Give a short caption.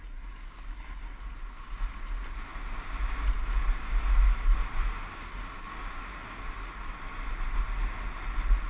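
Wind rushing over a helmet-mounted camera and tyres running over leaf-covered dirt on a downhill mountain bike descent, the rush swelling and easing with speed.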